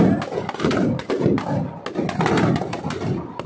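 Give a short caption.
Firecrackers packed inside a burning Ravan effigy going off in a rapid, irregular string of sharp bangs and crackles, with crowd voices underneath.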